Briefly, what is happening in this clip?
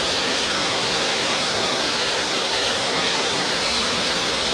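The Gastein waterfall in flood: a huge mass of high water rushing down the rock, a loud, steady, unbroken rush of falling water.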